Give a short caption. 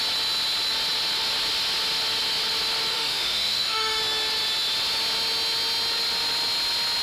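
Electric router running at high speed with its bit cutting a groove in wood.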